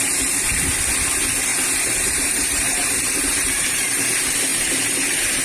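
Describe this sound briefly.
Steady rush of running water, even throughout.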